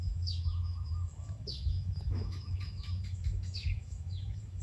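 Small birds chirping, with repeated short calls sweeping down in pitch, over a steady low rumble. A thin, high, even trill runs through the first second and a half.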